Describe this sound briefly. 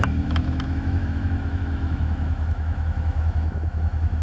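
EMD SD40-2 diesel locomotive's two-stroke V16 engine rumbling as it approaches.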